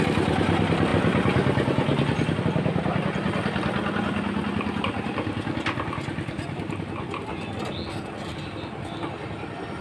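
A 16 hp power tiller diesel engine, cylinder head off, turning over on its flywheel: a rapid, even mechanical clatter with a low hum that slowly fades as it winds down. The turning works the oil pump, pushing oil out through the lubrication line. A single knock near the end.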